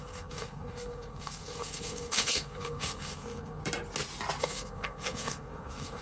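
Paper torn against a metal ruler: two quick rips about two seconds in, then a single sharp clack, the loudest sound, as the ruler is moved and put down, with light paper rustling around it.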